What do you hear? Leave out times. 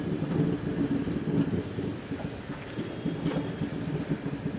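Indian express train pulling out of a station, heard from aboard a coach: wheels clicking over rail joints and points with a steady running rumble.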